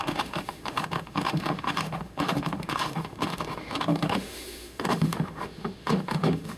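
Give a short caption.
Irregular clicking and scraping as a duplex wall receptacle is pushed into a metal electrical box and its mounting screws are driven in with a hand screwdriver.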